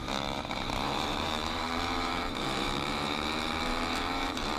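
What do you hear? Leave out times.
Four-stroke racing kart engine heard from on board at full race pace.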